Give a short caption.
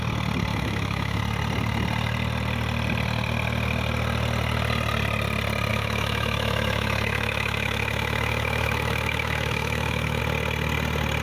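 Swaraj 744 FE tractor's three-cylinder diesel engine running steadily under load, driving a rotavator through deep paddy mud.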